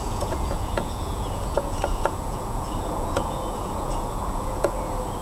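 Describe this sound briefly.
Jackdaw's beak pecking and tapping on a wooden feeder board: a dozen or so irregular sharp clicks over a steady low background noise.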